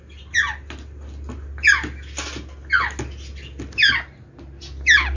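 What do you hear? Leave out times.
Young African grey parrot squawking repeatedly.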